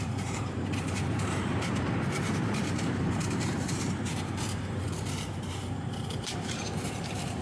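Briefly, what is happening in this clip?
Cooking-utensil handling: metal tongs clicking and scraping on a stainless wire toasting grill as a slice of bread is turned, in scattered sharp clicks with a few clustered runs, over a low steady rumble.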